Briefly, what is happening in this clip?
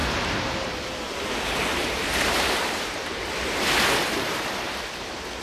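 Ocean surf breaking on a beach.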